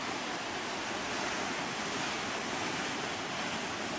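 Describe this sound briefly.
Steady, even rushing noise with no distinct events, of the kind made by wind or moving water, with a faint steady hum underneath.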